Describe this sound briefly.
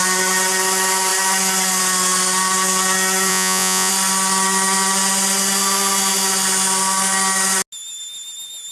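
Makita random orbit sander running on a wood board, a steady motor whine. The pitch jumps at abrupt cuts.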